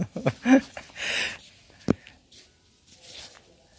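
Children's voices in the first second or so, then a short hiss and a single sharp slap about two seconds in, with little after.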